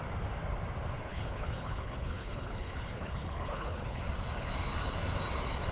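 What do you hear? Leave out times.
Jet airliner's engines at takeoff power as it rolls down the runway and lifts off.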